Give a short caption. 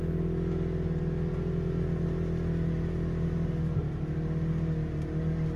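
Side-by-side UTV engine running steadily under way, heard from inside the open cab; its pitch wavers slightly as the throttle eases on and off.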